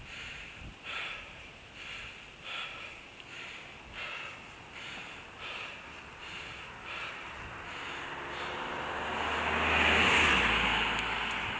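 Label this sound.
breathing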